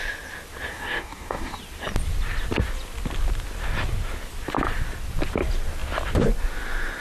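Footsteps on a stone path, a handful of uneven steps, over a steady low rumble.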